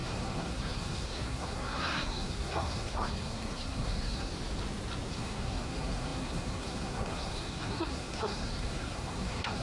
Soundscapes > Nature
Panormos Bay lake with ducks
Atmospheric recording of a lake and its inhabitants, the ducks. Some birds can be heard as well. This is a 16-bit stereo recording. Recorder used: Olympus LS-11 linear PCM recorder.
Bay, birds, field-recording, Greece, lake, Mediterranean, morning, nature, Panormos, water